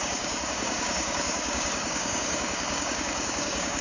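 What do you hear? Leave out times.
Stationary single-cylinder engine running steadily, driving a belt-driven circular saw blade that rips a teak log into planks.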